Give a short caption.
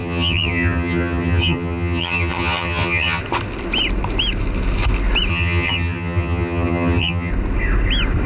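Great tit nestlings in the nest box giving thin, high begging chirps over and over.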